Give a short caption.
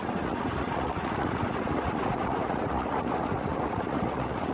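Wind buffeting the microphone of a moving bicycle rider: a steady, fluttering rush of noise.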